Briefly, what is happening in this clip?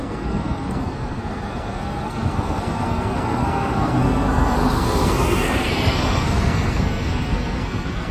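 Town traffic around a bus station.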